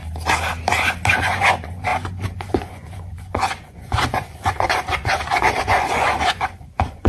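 A utensil stirring glue and shaving cream in a plastic mixing bowl: scraping against the plastic with small ticks and knocks, in two spells. A low steady hum runs under the first half.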